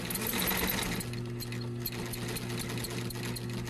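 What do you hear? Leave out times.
Industrial sewing machine stitching at high speed, a dense rapid clatter over a steady hum.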